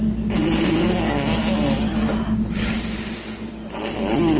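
A steady low buzzing hum over a faint hiss, with brief faint voice-like sounds about half a second in and again near the end.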